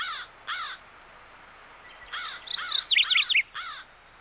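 A crow cawing in short, harsh, repeated caws. There are two caws in the first second, then a pause, then a run of four more with a quick warbling chatter in among them.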